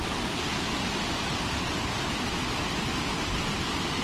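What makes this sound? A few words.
waterfall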